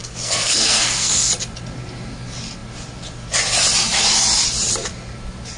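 Paper pages of a paperback workbook being turned by hand: two quiet rustles, about half a second in and again about three and a half seconds in.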